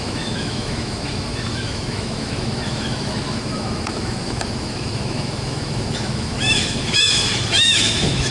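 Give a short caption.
Young macaque squealing: a fast string of short, high cries that rise and fall in pitch.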